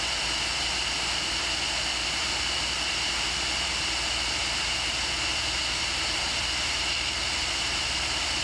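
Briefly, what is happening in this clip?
Steady high whine of the motors and propellers of the aircraft carrying the camera in flight, with a low wind rumble underneath.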